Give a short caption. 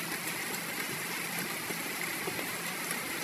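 Cooking oil heating in a frying pan, sizzling faintly and steadily with fine crackles around a little batter in it, not yet hot enough for frying.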